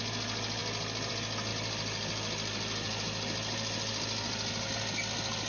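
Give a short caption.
HANIX H45A mini excavator's diesel engine running steadily under working load while the machine digs and spreads wet mud.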